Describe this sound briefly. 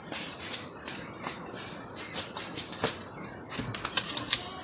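Insects chirping steadily in a high, evenly pulsing band.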